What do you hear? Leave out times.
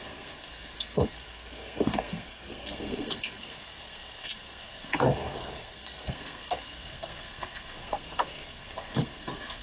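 Plastic LEGO bricks clicking and tapping as they are handled and pressed together: scattered small clicks, with a few sharper snaps spread through.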